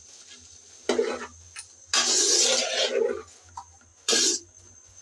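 A metal spatula stirring chopped vegetables being sautéed in spice paste in a large aluminium pot: three scraping, rustling strokes, the middle one about a second long, with short pauses between.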